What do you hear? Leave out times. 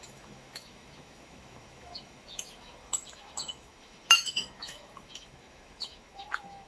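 Fork and spoon clinking and scraping on a small plate and a metal serving tray as food is eaten.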